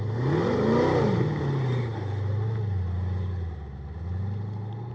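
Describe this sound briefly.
Off-road rock buggy's engine revving up and down in repeated blips of throttle as it crawls up concrete slabs.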